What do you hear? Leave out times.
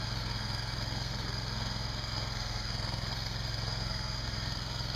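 A 1999 Grasshopper 725K zero-turn mower's 25 hp Kohler gas engine runs steadily while mowing.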